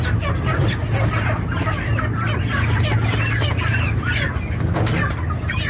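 Many broiler chickens squawking and clucking as they are carried upside down by their legs and loaded into crates, over a steady low hum. A sharp knock about four and a half seconds in.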